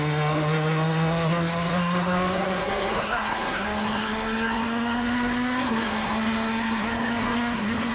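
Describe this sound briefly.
Open-cockpit race car's engine heard from on board.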